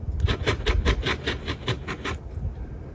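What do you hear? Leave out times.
A large metal coin scraping the scratch-off coating from a paper lottery ticket in rapid back-and-forth strokes.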